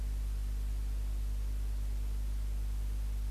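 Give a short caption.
Steady electrical mains hum with hiss on an open microphone.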